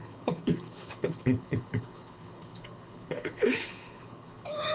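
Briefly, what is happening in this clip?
Wet cat sitting in bathwater, meowing unhappily.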